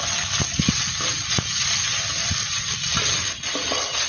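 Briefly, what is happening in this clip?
Chopped tomatoes, fried onions and ginger-garlic paste sizzling in hot oil in a steel karahi, stirred with a wooden spatula that scrapes and knocks against the pan every so often.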